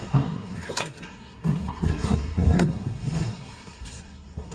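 Clicks and knocks of hand tools at work on a car's coilover suspension, with a sharp metallic click about a second in and a run of irregular thuds and knocks after it.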